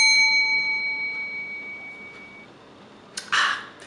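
A small bell's ding, struck just before and fading out over about two and a half seconds. A short breathy sound comes near the end.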